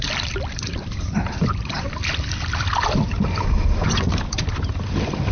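Water splashing and dripping off a rubber-mesh landing net as a snakehead fish is lifted out of the water into a small boat, with scattered knocks and scrapes of the net frame against the hull.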